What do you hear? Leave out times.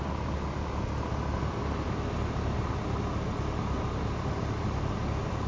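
Single-engine light aircraft's piston engine and propeller running, heard inside the cabin during approach and landing.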